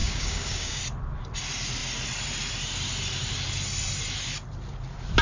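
Aerosol can of starting fluid (ether) sprayed into a skid steer tire around the rim, to set the bead. It comes in two bursts, a short one and then one of about three seconds. A sharp metallic clink follows near the end.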